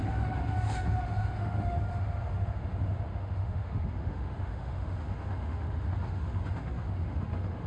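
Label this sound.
freight train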